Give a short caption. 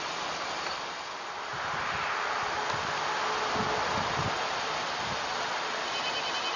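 Insects trilling steadily at a high pitch, without a break.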